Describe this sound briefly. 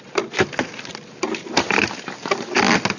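Old wood shakes and black roofing felt being pried up and rolled off a plywood roof deck with a long-handled tear-off tool: irregular cracking and splintering of the shakes with scraping and crackling all the way through.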